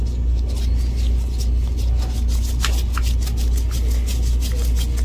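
A screwdriver and gloved hands working a small screw into a projector's metal optical assembly: a run of light, quick clicks and scrapes, with a steady low hum underneath.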